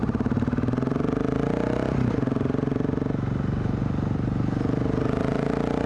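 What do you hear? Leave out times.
2008 BMW G650 Xchallenge's single-cylinder thumper engine accelerating through the gears.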